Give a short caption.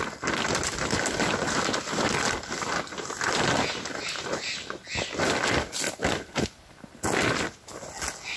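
Heavy black plastic drum liner bag crinkling and rustling as it is pulled and slid over a pair of wooden poles.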